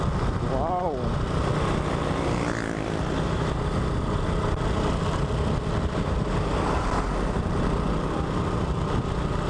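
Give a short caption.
Small motorcycle engine running steadily while riding through town traffic, with constant road and wind noise.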